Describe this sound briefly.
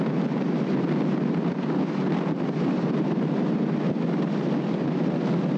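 Steady rushing of a moving vehicle's road noise, with wind on the microphone.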